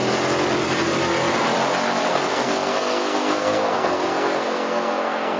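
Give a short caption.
Two big-rim donk cars at a drag-race start. Their engines are held at steady revs.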